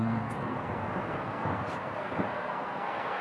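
Steady, even roar of distant motor traffic.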